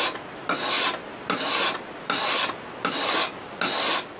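A2 steel plane blade honed on a Norton medium India oilstone at about 30 degrees. Regular rasping strokes come a little more than one a second, each starting with a sharp tick as the blade meets the stone.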